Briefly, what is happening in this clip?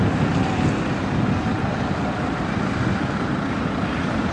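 Heavy trucks driving past with a steady diesel engine and tyre rumble, their horns tooting in short blasts.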